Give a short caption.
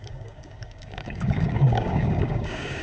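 A scuba diver breathing underwater through a regulator, heard through an underwater camera housing.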